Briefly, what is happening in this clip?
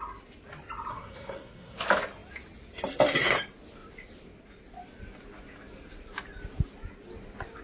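A knife chopping through a large fish in a steel bowl.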